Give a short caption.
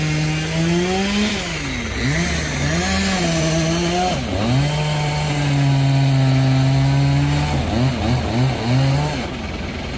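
Engines running at a log-recovery site.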